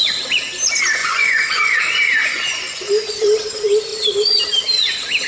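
Several wild birds calling: a run of short repeated whistled notes and high chirps. A low, steady note sounds for about two seconds midway.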